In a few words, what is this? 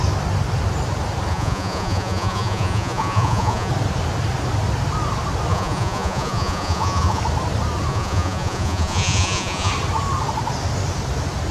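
bird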